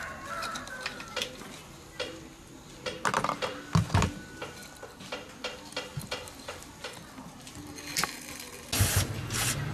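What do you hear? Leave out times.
Scattered clicks, taps and knocks of metal tools and parts being handled during a workshop repair.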